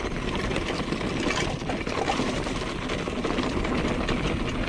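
Mountain bike descending a rocky dirt trail: tyres crunching over loose stones, with the bike rattling continuously.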